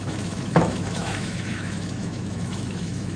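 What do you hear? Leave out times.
Beef in cream sauce sizzling steadily in a pan as it is stirred with a wooden spatula.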